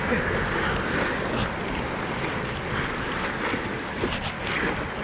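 Rushing whitewater of a river rapid, heard from a kayak running it, with wind buffeting the microphone.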